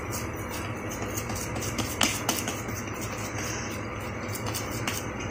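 Fingers patting soft, sticky pumpkin dough flat on a damp cotton cloth, making a few faint soft taps over a low steady hum.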